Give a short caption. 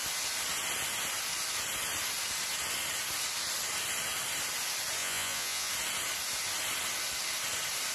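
Electric angle grinder with a sanding disc running against a knife handle as it is shaped: a steady high motor whine over a continuous hiss of abrasion, the grinding wavering slightly as the disc is worked along the handle.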